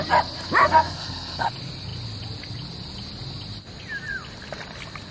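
About four short, loud animal calls in the first second, each sweeping up in pitch, over a steady high insect drone that stops near the middle. A faint falling bird chirp comes about four seconds in.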